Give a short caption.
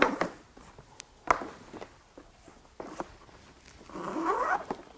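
Rescue rope being pulled by hand and drawn through itself and the SKED stretcher's plastic sheet as a square knot and safety knots are tied: irregular swishes of rope rubbing and sliding, with a few light clicks and knocks.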